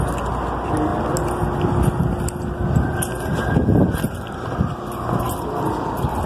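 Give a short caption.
A siren wailing, its pitch slowly rising and falling, over irregular footsteps and street noise.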